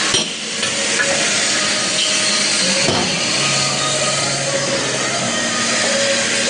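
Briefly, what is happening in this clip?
Steel grating welding machine at work.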